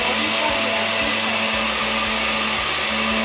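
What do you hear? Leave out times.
Countertop electric blender running at a steady speed, a constant motor hum with an even whirr over it.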